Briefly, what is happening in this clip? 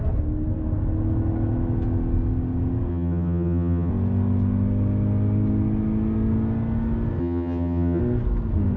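Sports coupé's flat-four engine pulling hard under full throttle, heard inside the cabin.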